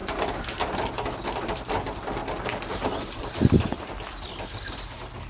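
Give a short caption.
Rain falling steadily, a dense patter of drops, with water spilling over a roof gutter.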